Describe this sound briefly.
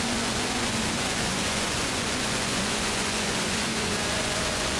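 Distant FM reception, via sporadic-E, of Egypt's ERTU Quran radio on 90.5 MHz through a Blaupunkt car radio: Quran recitation in long, held, wavering notes, barely above heavy hiss.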